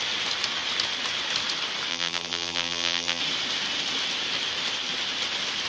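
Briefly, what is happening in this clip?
Model railway train, a Class 42 Warship diesel locomotive model hauling coaches, running on the track.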